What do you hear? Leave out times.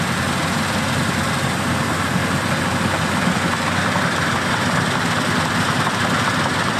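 Claas Lexion tracked combine harvesters running while harvesting wheat: a steady mechanical drone of engine and threshing machinery, with a faint wavering whine.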